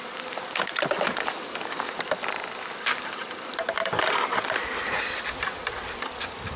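Honeybees from a large colony in a shed wall, flying about and buzzing, heard as many short, sharp buzzes as single bees pass close by.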